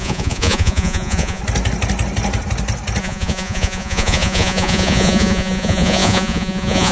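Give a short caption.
Custom Harley-Davidson chopper V-twin engines with open pipes: short sharp stabs during starting.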